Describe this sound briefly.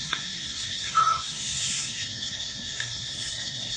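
Steady outdoor chorus of insects, a continuous high shrill buzz.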